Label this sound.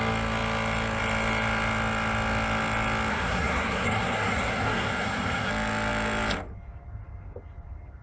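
machine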